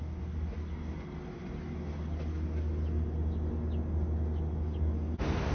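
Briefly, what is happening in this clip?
A steady low hum with a few faint ticks.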